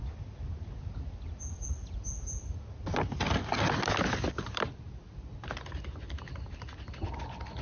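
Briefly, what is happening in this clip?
A few short high bird chirps.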